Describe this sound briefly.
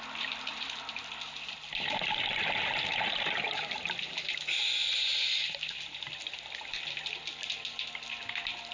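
Underwater scuba regulator breathing.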